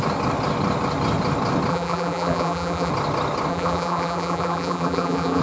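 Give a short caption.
Bus engines at a terminal: a steady tone.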